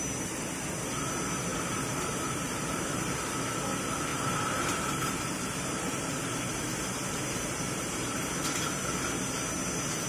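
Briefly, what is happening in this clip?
Hirung EL75LL CNC lathe running steadily while its turret tool turns a metal workpiece.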